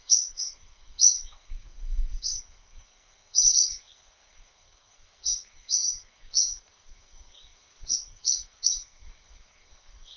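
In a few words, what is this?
bird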